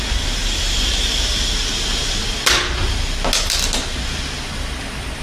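Plastic packing straps being worked off a cardboard monitor box: a faint rubbing at first, then one sharp snap about two and a half seconds in and a few lighter clicks a second later.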